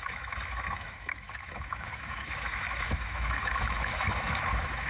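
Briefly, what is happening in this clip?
Tidal whitewater rushing and splashing against a kayak's hull, heard close up from the bow, with a steady low rumble under the rush.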